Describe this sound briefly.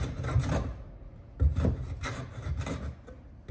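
Record 020C compass plane shaving a concave curve in a wooden workpiece.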